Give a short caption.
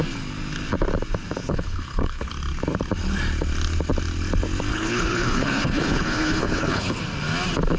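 Honda 250 motocross bike's engine heard onboard, revving up and falling back again and again as the rider accelerates and shuts off through the track's corners and jumps, with clattering knocks from the bike over the bumps and wind on the microphone.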